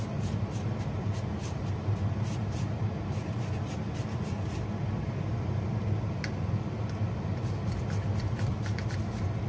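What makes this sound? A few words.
vegetable peeler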